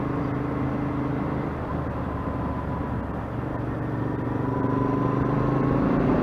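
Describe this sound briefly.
Royal Enfield Interceptor 650's parallel-twin engine running under way, with wind noise on the microphone.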